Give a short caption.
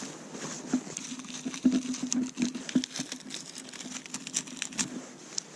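Dry bark tinder crackling and rustling as it is handled and pushed by hand into the splits of a log, with many small irregular snaps and clicks.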